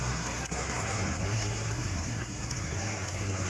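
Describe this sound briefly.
Steady rushing noise from a moving bus: a low engine and road rumble with wind and tyre hiss over it.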